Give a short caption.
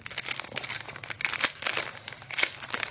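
Foil wrapper of a trading-card pack crinkling in irregular crackling bursts as it is handled and torn open by hand.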